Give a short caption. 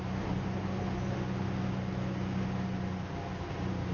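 Dennis Dragon double-decker bus's diesel engine running while the bus is under way, a steady low drone heard from inside the lower deck, its note dipping briefly several times.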